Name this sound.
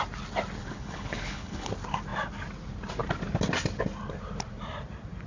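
dog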